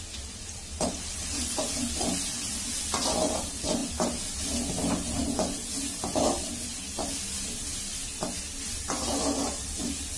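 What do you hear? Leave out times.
Chopped onion, capsicum, carrot and cabbage sizzling in hot oil in a metal kadai, stirred with a slotted spoon that scrapes and clicks against the pan at irregular intervals.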